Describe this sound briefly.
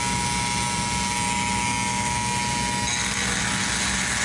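Handheld rotary tool running continuously, its bit grinding against a small workpiece.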